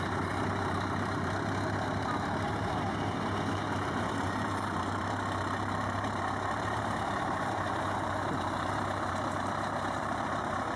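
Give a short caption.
Scania R500's V8 diesel engine running steadily at low speed as the truck manoeuvres, a deep continuous engine note.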